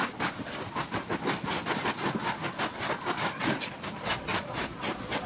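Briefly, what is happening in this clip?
Soft, irregular crinkling and small clicks: a plastic henna cone squeezed in the hand as it draws, with light rustles of hands moving on paper.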